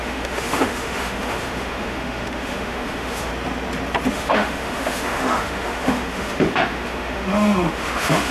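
A cardboard box holding a wooden chess set being handled and opened: a few scattered light knocks and clicks of cardboard and wood, the sharpest about four and a half seconds in and again between six and seven seconds, over a steady hiss.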